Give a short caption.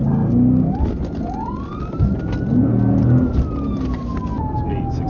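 Police car siren in wail mode, heard from inside the patrol car.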